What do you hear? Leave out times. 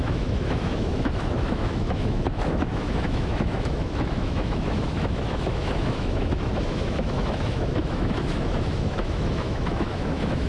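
Loud, steady wind noise buffeting the microphone of a windsurfing rig sailing in a strong wind of about 20 knots, with water rushing past the board on choppy sea.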